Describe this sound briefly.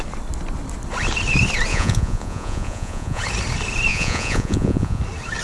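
Wind blowing across the microphone: an uneven low rumble throughout.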